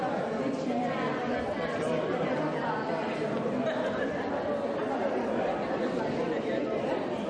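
Crowd chatter: many people talking at once in overlapping conversations, steady throughout.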